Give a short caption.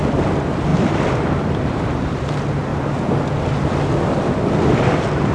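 Sea waves washing and breaking against a rocky shore, with wind buffeting the microphone and a steady low hum underneath.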